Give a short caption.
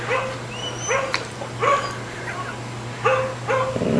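Dog barking.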